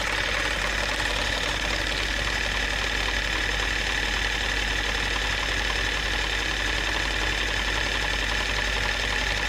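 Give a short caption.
Small-gauge cine film projector running, a steady mechanical whir and clatter with a low hum.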